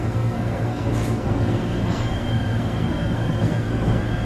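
Cabin sound of an ET127 series electric train moving: a steady low hum and rumble, a short click about a second in, and a thin steady high tone that comes in partway through.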